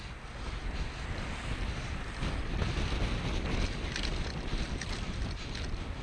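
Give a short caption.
Wind rushing over a helmet-mounted camera's microphone while riding a bicycle along a road, a steady low rumble with road noise.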